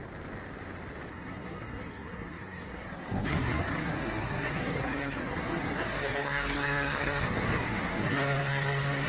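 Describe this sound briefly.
In-flight sound from a camera on an E-Flite Apprentice S15e electric RC plane: wind rushing over the microphone.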